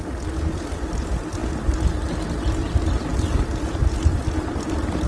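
Wind buffeting the microphone of a camera riding on a moving bicycle, with the tyres rolling on asphalt: a steady low rumble with a faint constant hum.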